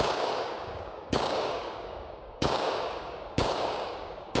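Five shots from a Smith & Wesson M&P 40 pistol in .40 S&W, slow aimed fire about a second apart. Each sharp report is followed by a fading echo.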